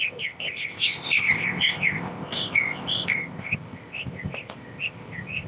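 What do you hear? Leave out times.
Small birds singing and chirping.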